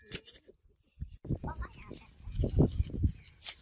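A person's voice talking for about two seconds in the middle, with a single sharp click near the end.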